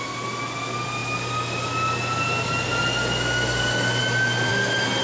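NordicTrack X24 treadmill motor running quietly, its whine rising slowly and steadily in pitch as it speeds up, over a steady low hum.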